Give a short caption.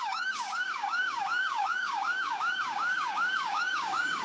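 Fire engine's siren on an emergency run, sounding a slow rising and falling wail.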